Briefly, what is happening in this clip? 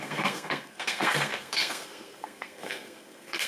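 Scattered clinks, knocks and clatter of household items handled at a kitchen fridge.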